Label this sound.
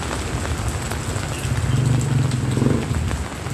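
rooster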